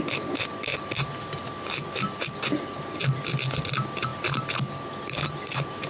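Velcro dubbing brush scratching in quick repeated strokes, about four a second, over the dubbed body of a Czech nymph fly in the vise, picking out the dubbing fibres so they hang down for a buggy, realistic look.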